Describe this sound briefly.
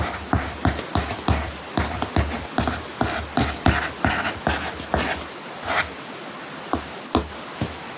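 Apple Pencil tip tapping and scratching on an iPad Pro's matte paper-like screen protector during handwriting.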